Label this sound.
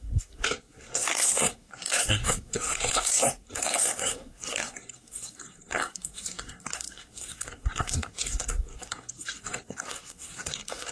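slime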